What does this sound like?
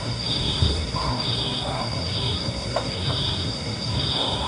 Soundscapes > Urban
The colonial town of Santa Lucia was founded in the 16th century and is famous for its traditional silver filigree jewelry craftsmanship.